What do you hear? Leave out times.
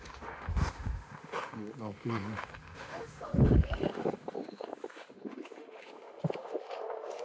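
People talking quietly on the water's edge.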